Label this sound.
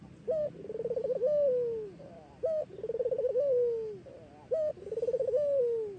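dove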